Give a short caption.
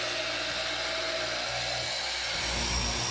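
Tooltech Industry PB 13 multi-spindle line boring machine running, its row of boring bits spinning.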